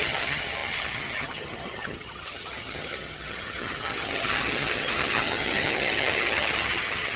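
Small Mediterranean waves breaking and washing up a sandy shore over bare feet, a steady rush of surf. It surges near the start, eases off, then surges again about five and a half seconds in.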